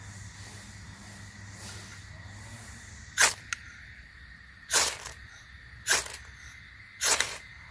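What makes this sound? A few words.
ferro rod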